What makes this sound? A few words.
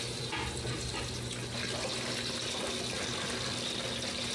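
frying food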